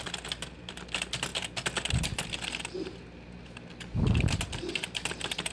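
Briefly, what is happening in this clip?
Fast typing on a cheap Chonchow membrane gaming keyboard, sold as having Cherry MX Blue switches: a dense run of loud, plasticky keycap clacks.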